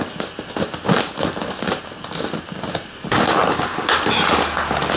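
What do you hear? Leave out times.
PVC fabric of an inflatable dinghy tube crinkling and rubbing under the hands as the old valve's inner clamping piece is worked out through slits cut in the tube: irregular crackles and scrapes.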